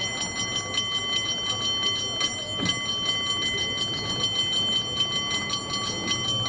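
San Francisco cable car bell rung by hand in fast, rhythmic strikes, its clear ringing tones carrying on between strokes.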